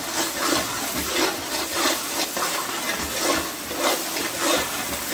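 Ginger-garlic paste, onion, mint and coriander sizzling in coconut oil and ghee in a large pot, stirred with a ladle in repeated strokes, about three a second. This is the frying stage that cooks off the paste's raw smell.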